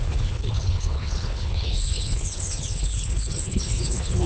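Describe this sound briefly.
Outdoor field ambience: scattered bird chirps over a low rumble.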